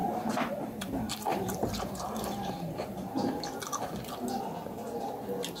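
Close-miked mouth sounds of chewing a mouthful of rice and chicken, faint, with scattered small clicks and a bite into a chicken leg near the end.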